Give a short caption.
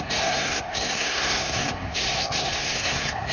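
Homemade wood lathe starting up and running with a steady hum, while a turning chisel cuts into the spinning wood blank with a rough scraping broken by many sharp ticks as the blank is roughed round.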